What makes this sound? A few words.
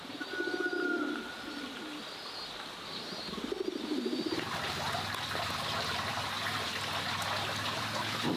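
pigeon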